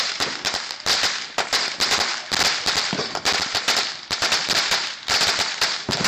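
A string of 4,000 firecrackers going off in a rapid, unbroken rattle of sharp cracks.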